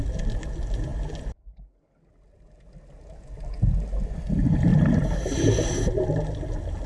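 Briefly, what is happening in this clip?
Steady rushing, water-like noise over a deep rumble.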